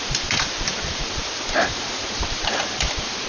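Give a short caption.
A handful of short, sharp clicks from working a computer's mouse and keyboard, spaced irregularly, over a steady low background noise.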